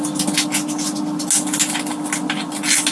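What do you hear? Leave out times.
Paper rustling and crinkling as a small square of paper is folded and creased by hand.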